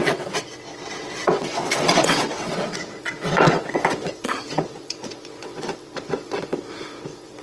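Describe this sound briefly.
Hand screwdriver driving screws into the underside of a wooden kitchen cabinet: irregular scraping and creaking of the screw biting into the wood.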